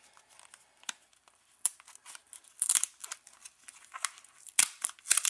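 Plastic card-pack wrapper and tape being picked at and torn open by hand: scattered sharp crinkles and crackles at irregular moments, sparse at first and busier in the second half.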